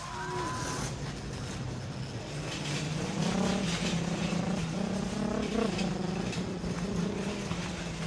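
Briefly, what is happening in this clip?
A person's voice making race-car engine noises, long smooth pitch glides rising and falling like revving, over the steady rumble and rattle of a shopping cart rolling fast along a store floor.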